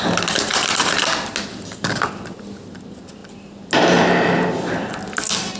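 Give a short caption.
Plastic egg-shaped candy capsule handled and opened, with sharp plastic clicks and taps, and the foil seal on its chocolate cream cup crinkling and tearing as it is peeled back.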